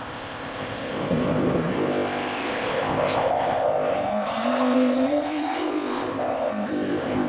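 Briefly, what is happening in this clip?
Ferrari 599's V12 engine accelerating hard through the gears.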